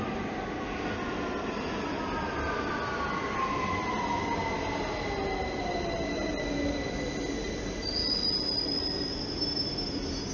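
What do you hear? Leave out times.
A London Underground Victoria line 2009 Stock train pulling into the platform and braking.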